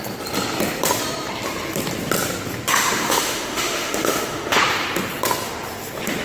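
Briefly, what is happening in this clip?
Pickleball rally.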